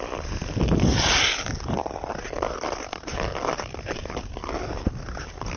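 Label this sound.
ATV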